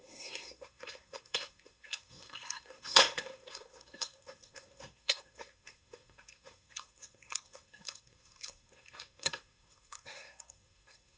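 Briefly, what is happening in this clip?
Close chewing and biting of kimchi fried rice and jjapaghetti noodles: soft mouth clicks and crunches at irregular intervals.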